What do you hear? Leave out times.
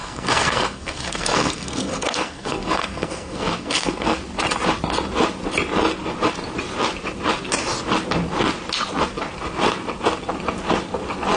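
Ice being bitten and chewed: a dense, continuous run of crisp crunches and crackles as a block of powder-dipped ice is bitten off and crushed between the teeth.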